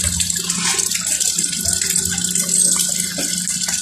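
Water running steadily from a hose into a basin while a puppy is bathed.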